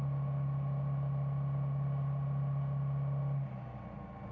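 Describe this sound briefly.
Yamaha Tricity 300 three-wheeled scooter's single-cylinder engine running at a steady cruise with an even drone.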